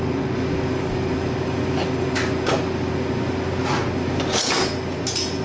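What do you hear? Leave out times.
Kitchen room sound: a low steady hum.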